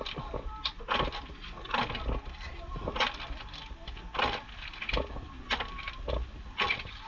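Irregular hard clicks and knocks, about one or two a second, of shells being handled in a metal basin, over a low outdoor rumble.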